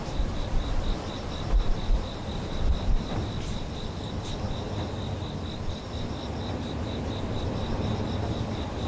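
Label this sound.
cricket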